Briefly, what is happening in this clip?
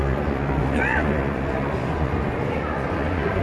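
Crowd murmur and chatter in a large, busy hall.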